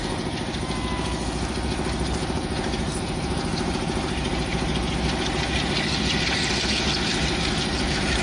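Distant WDM3A diesel-electric locomotive (ALCO 251 V16 engine) running as it approaches, a steady low engine drone slowly growing louder. A higher hiss builds from about five and a half seconds in.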